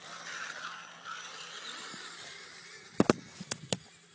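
Axial Wraith radio-controlled truck driving away across beach sand, its motor and tyres making a rushing noise that fades as it goes. About three seconds in come four sharp knocks close together.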